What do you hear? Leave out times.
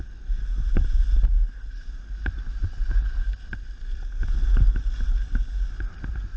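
Wind buffeting an action camera's microphone while skiing downhill, a constant low rumble.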